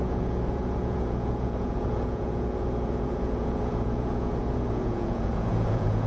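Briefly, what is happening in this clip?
Light aircraft's engine and propeller droning steadily, heard from inside the cabin during a landing approach.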